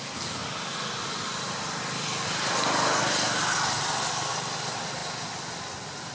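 A vehicle passing by: a steady rushing noise that swells to its loudest about two and a half seconds in, then fades away.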